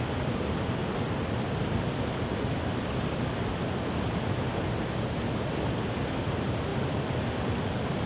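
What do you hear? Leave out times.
Small waterfall cascading over rock ledges: a steady rush of falling and splashing water.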